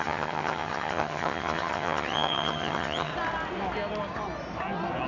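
Ballpark crowd noise: many voices talking and calling out at once, with scattered clapping. A high whistle cuts through briefly about halfway through.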